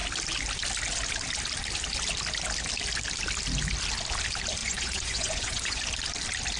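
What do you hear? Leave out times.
Small forest stream flowing, a steady babbling trickle with fine splashy detail.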